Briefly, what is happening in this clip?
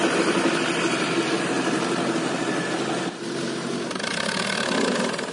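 Mahindra 575 DI tractor's four-cylinder diesel engine running steadily under load as it drags a rear implement through waterlogged paddy mud.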